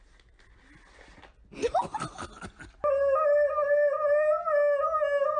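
Siberian husky howling: one long, wavering, pitched howl that starts suddenly about three seconds in and dips slightly in pitch near the end. Before it, a brief loud burst of scuffling noise.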